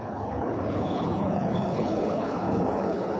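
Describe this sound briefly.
A road vehicle passing close by on a city street.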